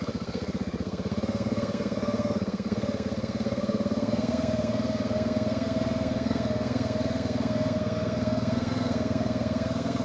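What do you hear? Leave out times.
Dual-sport motorcycle engine running steadily as the bike rides up a road.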